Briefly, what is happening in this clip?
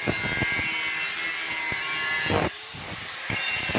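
Handheld angle grinder with a flap disc running with a steady high whine, grinding a steel blade made from a chainsaw bar in repeated scraping strokes.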